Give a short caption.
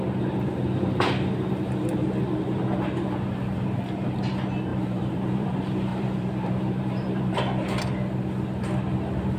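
A steady low mechanical hum with several fixed pitches runs throughout.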